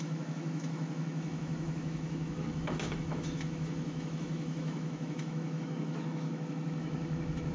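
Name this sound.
cow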